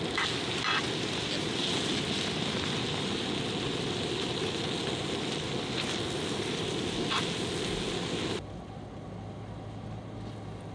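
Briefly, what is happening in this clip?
Rice and kimchi sizzling on a hot round griddle, with a metal spatula and spoon clicking and scraping against the pan.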